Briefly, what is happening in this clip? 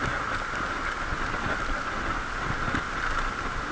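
Steady, muffled rush of wind and road noise from a bicycle ride, heard through a waterproof camera case, with a few faint ticks scattered through it.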